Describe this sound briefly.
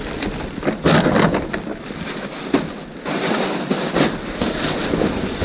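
Plastic bags and plastic wrapping rustling and crinkling as gloved hands dig through a dumpster's contents, with irregular crackles and a few knocks.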